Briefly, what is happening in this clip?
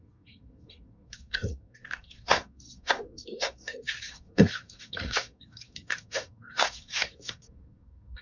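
Slime squeezed, folded and stretched by hand, giving off irregular sticky crackles and pops.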